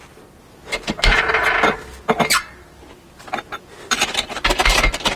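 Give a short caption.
Steel clanks and clinks of an ARGO wheel axle shaft and press parts being handled and set in a homemade hydraulic press for straightening a bent axle.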